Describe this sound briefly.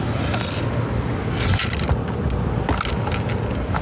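Several sharp clicks and light metallic clinks, irregularly spaced, over a faint steady background.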